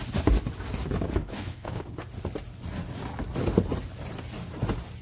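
Bubble wrap and plastic packaging crinkling and rustling as a wrapped headlight is handled and lifted out of a cardboard box, with irregular crackles and light knocks.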